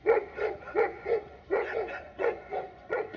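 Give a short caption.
A dog barking repeatedly in quick runs of barks with short pauses between them.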